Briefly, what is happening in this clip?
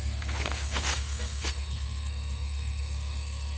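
A steady low hum.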